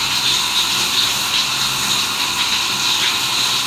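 Running water hissing steadily.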